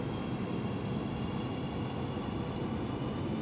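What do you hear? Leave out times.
MTR Vibrant Express high-speed train, a CRH380A-type electric multiple unit, pulling slowly out of the platform over a steady rumble.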